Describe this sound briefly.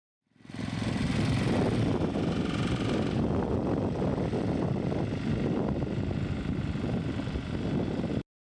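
A small cart's engine running steadily.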